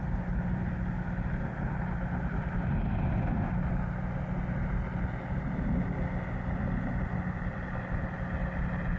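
Engines of hot-air airships droning steadily, with a brief louder rush of noise about three seconds in.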